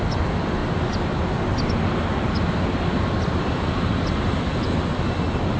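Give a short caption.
Steady low drone of the Ro-Ro passenger ferry OITA's engines as the ship manoeuvres in to berth, with a few faint high ticks over it.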